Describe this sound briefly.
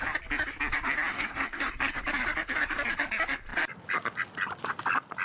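A large flock of ducks quacking and calling over one another in a dense, continuous chorus.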